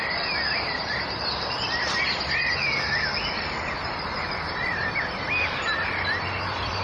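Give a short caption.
Many small birds chirping and singing in short, repeated phrases over the steady rush of a waterfall.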